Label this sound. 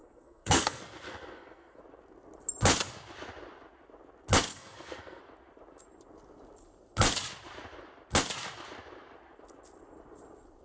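rifle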